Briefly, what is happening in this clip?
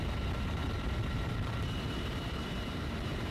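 Sikorsky CH-53E Super Stallion heavy-lift helicopter in flight with an external load, heard from beneath the fuselage.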